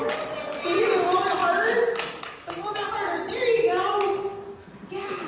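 Several children and an adult talking over one another, with a few light taps.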